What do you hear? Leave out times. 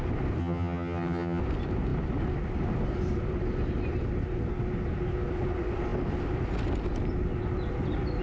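Steady wind rumble buffeting the microphone of a camera on a road bike riding downhill at speed.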